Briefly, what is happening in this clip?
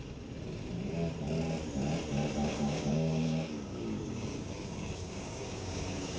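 Go-kart engines running close by, revved up and down several times, the pitch rising and falling with each rev over a steady running drone.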